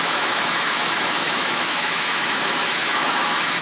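Dry-ice blaster firing a steady, high hissing jet of compressed air and dry-ice pellets for a few seconds, starting abruptly and cutting off just before the end.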